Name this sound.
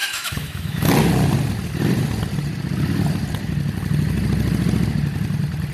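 motorcycle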